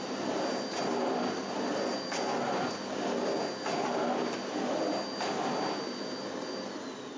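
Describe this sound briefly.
Miele Blizzard CX1 bagless cylinder vacuum cleaner running with a steady high whine while its floor nozzle is pushed back and forth over carpet.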